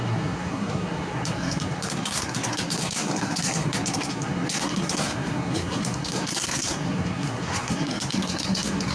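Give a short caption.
Plastic chocolate-bar wrapper crinkling and crackling as fingers tear it open and peel it back from the bar.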